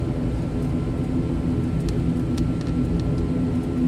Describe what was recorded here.
AMBIENTE INTERIOR AVION ATR 42 RECORRIDO PISTA Y DESPEGUE, GRABACIÓN STEREO X/Y TASCAM DR-40. GRABADO POR JOSE LUIS MANTILLA GOMEZ.